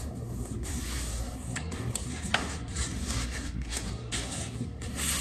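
Sheet of construction paper being folded and creased flat by hand on a table: soft, faint rustling and rubbing, with a light tap now and then.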